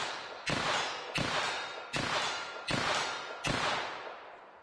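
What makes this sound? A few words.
pistol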